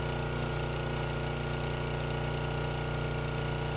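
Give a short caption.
Gas engine of a 27-ton Champion hydraulic log splitter running steadily while splitting firewood rounds. Its tone changes several times as the hydraulic ram takes and releases load.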